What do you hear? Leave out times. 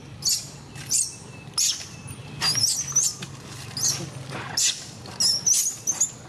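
Newborn long-tailed macaque squeaking. A few scattered high chirps come first.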